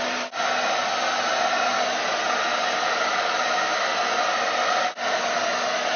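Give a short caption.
Handheld hairdryer switched on and blowing steadily over a wet carbon print, drying off the standing water.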